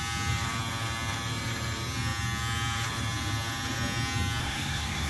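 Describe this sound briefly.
Nova electric beard trimmer buzzing steadily as it cuts stubble along the jaw and neck.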